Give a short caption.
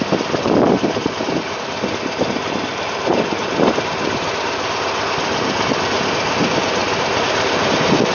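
Engines idling steadily in stopped city traffic at a red light.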